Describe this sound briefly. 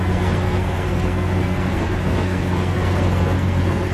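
Steady low machine hum with an even hiss over it, from a shrimp cutter's on-board machinery.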